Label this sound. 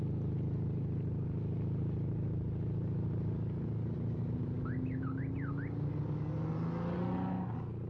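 car engine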